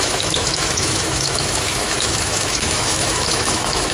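Mix pakoras (gram-flour batter with spinach, potato and onion) deep-frying in hot oil in an iron karahi: a steady sizzle with scattered small pops and crackles.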